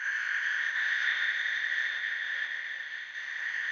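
Male toads calling in a breeding chorus: a continuous high-pitched trill with no breaks.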